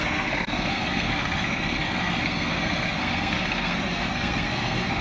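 Engine-driven rice threshing machine running steadily as bundles of harvested rice stalks are fed into its drum.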